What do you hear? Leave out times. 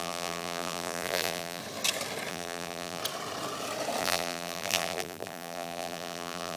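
Toy remote-control car's small electric motor whirring as it drives on asphalt, with several short sharp knocks.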